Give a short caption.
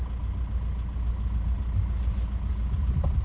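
Game-drive vehicle driving, a steady low rumble of engine and road heard from on board.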